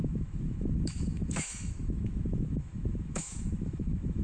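Sharp metallic clicks of a freshly reassembled 1911 .45 pistol's action being worked in a function check, three clicks about a second, a second and a half and three and a half seconds in.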